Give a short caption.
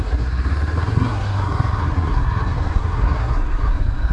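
Kawasaki Ninja 250R's parallel-twin engine running as the bike rides along a street, its pitch rising and falling several times with the throttle and gear changes, over a steady low rumble, as heard from a helmet-mounted camera.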